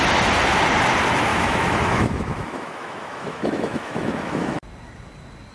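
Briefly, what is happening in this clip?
N700 series Shinkansen passing through the station at high speed without stopping.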